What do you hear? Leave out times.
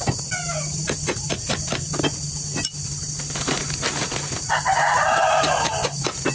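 Machete blade chopping old tyre rubber against a wooden block in sharp strikes.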